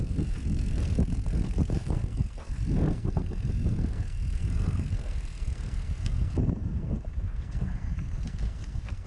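Downhill mountain bike riding fast on a dirt trail: heavy wind rumble on the action camera's microphone, with tyre noise and frequent rattles and knocks from the bike over the rough ground. About six and a half seconds in, the high hiss drops away suddenly.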